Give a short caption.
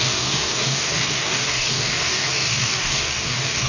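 Water poured from a plastic bottle into a hot karai of freshly braised meat curry, hissing and sizzling steadily as it hits the pan.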